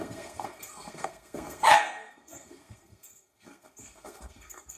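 Small dogs panting during excited play chasing a laser dot, with one short, loud bark about two seconds in.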